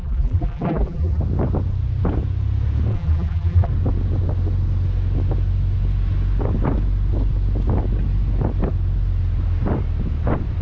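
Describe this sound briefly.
Low engine and exhaust rumble of a car driving slowly, picked up by a camera mounted on its rear, with many short knocks of wind buffeting on the microphone.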